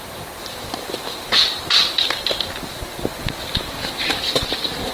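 Skateboard on concrete: scattered light clicks and knocks, with a louder cluster about one and a half to two seconds in.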